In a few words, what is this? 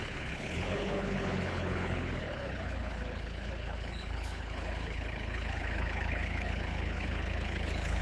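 engine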